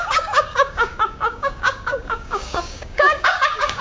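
A person laughing in a quick run of 'ha-ha' pulses, about four or five a second, with a breath drawn about two and a half seconds in before the laughter starts again.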